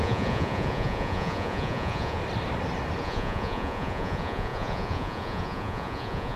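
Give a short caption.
Wagons of a potash freight train rolling past, their wheels clattering and rumbling on the track, the sound fading slowly as the train draws away.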